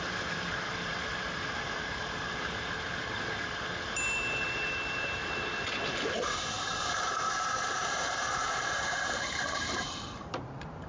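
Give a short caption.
A 3D-printed water pump with a green impeller, driven by a 775 DC motor, running steadily with a whine while the water it pumps gushes from a hose into a plastic jug.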